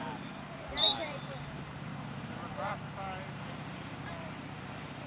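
A single short, sharp whistle blast about a second in, typical of a referee's whistle stopping play, over a steady low hum and faint distant voices.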